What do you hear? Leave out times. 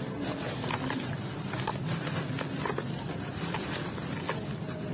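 Waterlogged red dirt crumbling in the hands over a tub of muddy water: irregular crunchy, gritty crackles with wet plops and splashes as chunks and grit drop into the water.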